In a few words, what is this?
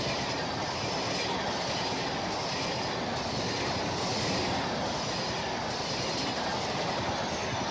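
train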